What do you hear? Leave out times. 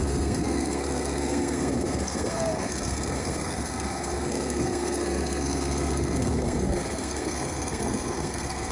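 Yanmar combine harvester's diesel engine running steadily while its unloading auger discharges threshed rice, with the hiss of grain pouring into a bulk bag.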